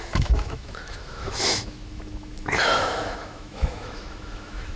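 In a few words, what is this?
breathing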